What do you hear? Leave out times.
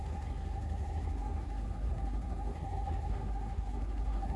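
COM.TEC apheresis machine (blood cell separator) running during a donation, its pumps giving a steady low hum with a constant mid-pitched tone over it.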